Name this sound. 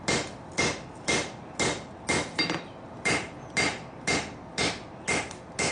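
hammer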